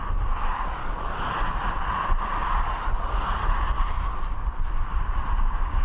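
Heavy wind buffeting the microphone in a gale, over the steady drone of a twin-turboprop airliner's engines as it lands in a gusty crosswind.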